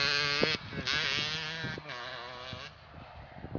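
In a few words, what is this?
dirt bike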